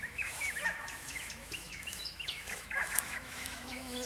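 Knife cutting raw meat on a wooden board, with short knocks of the blade against the board, the loudest about three seconds in. Birds chirp with many short, quick notes.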